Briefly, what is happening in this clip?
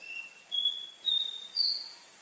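Caboclinho, a Brazilian Sporophila seedeater, singing two bouts of quick, clear, high whistled notes.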